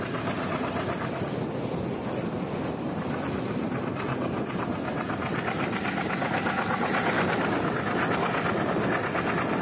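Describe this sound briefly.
Passenger train running at speed behind an ALCO WDM-3D diesel locomotive: the loco's diesel engine working hard under the steady rumble of wheels on rail and rushing wind.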